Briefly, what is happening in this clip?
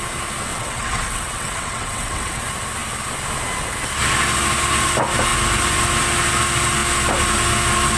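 Sawmill saw cutting very hard keranji wood into boards.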